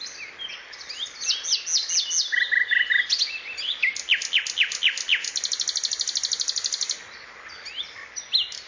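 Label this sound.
songbird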